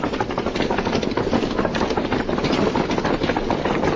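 Mountain bike tyres rolling over the spaced wooden planks of a suspension bridge: a continuous rapid clatter of knocks with the bike and deck rattling under it.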